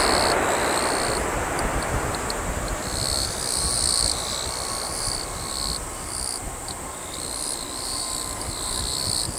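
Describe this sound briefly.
Airbus A319 jet engines roaring on the landing rollout.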